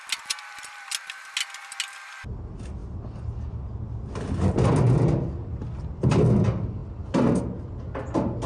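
Teardown of an old furnace's sheet-metal cabinet: a quick run of sharp metallic clicks, then, after a sudden change about two seconds in, four loud scraping thuds of sheet metal sliding and knocking against sheet metal.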